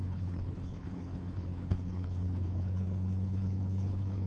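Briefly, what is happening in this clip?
Briggs & Stratton LO206 four-stroke single-cylinder kart engine running, heard onboard.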